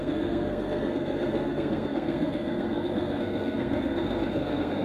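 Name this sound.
railway inspection car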